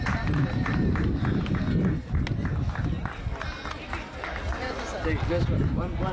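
Indistinct talking, with a man speaking into a handheld microphone, over a steady low rumbling noise and scattered clicks.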